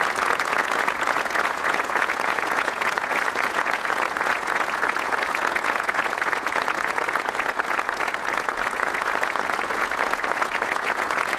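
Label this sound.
crowd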